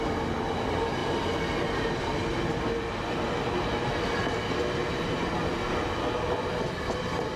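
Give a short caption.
VIA Rail passenger train's Budd-built stainless-steel cars rolling steadily past, wheels running over the rails with a continuous rumble and faint clicks at the rail joints. Thin steady metallic squeal tones from the wheels sound over the rumble.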